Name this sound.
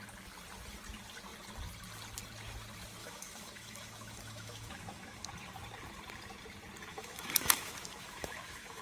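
creek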